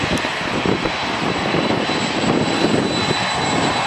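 Jet airliner engine noise, a steady rumble that holds at one level throughout.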